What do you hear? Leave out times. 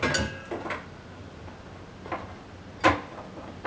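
Studio equipment being handled and set up: scattered clicks, knocks and small clinks, some ringing briefly.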